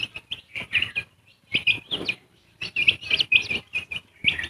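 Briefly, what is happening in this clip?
Young chickens peeping and clucking in runs of many short, high calls.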